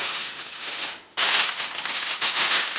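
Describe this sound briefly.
Aluminium foil crinkling and rustling as it is folded and pressed tight around a rack of pork ribs.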